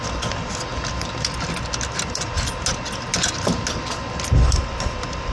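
Phillips screwdriver turning a small screw out of the coin-reject button housing in a Stern pinball machine's coin door: irregular small metallic clicks and light rattles, with one dull low thump about four and a half seconds in.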